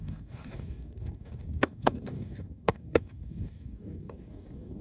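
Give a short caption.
Handling noises from a die-cast toy tractor model and its packaging being unboxed.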